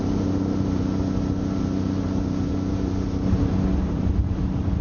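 Outboard motor on a bass boat running under way at speed with a steady, even drone, over the rush of water and wind.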